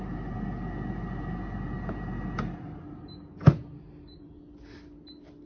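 Pampered Chef air fryer's fan running with a steady hum, winding off about three seconds in after the cook cycle is cancelled. A sharp click follows just under a second later and is the loudest sound.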